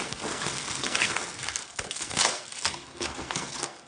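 Bubble wrap and plastic packing crinkling as hands rummage in a cardboard shipping box, with the crackling dying down near the end.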